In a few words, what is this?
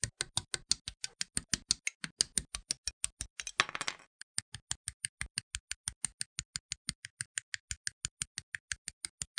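model kit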